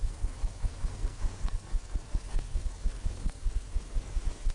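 Paintbrush tapping rapidly against a stretched canvas, giving quick, uneven low thumps that carry through the canvas, as wet oil paint is dabbed into a painted wave.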